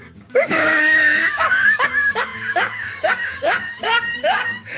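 A person laughing: a long run of short laughing syllables, about three a second, starting about half a second in.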